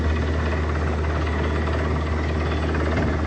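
Truck-mounted borewell drilling rig running steadily: a loud engine drone under a fast hammering rattle from the drill, with water and slurry splashing out of the bore.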